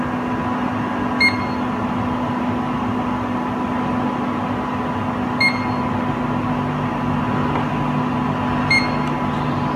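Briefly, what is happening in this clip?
Zeiss Contura coordinate measuring machine running with a steady electrical hum.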